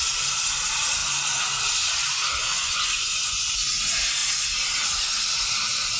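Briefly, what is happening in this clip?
Gas welding torch flame hissing steadily as it heats the joints of steel sofa-frame tubes while filler rod is fed in.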